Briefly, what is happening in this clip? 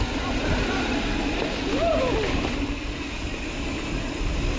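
Mountain bike rolling over leaf-covered dirt singletrack: steady tyre and trail rumble with a constant hum.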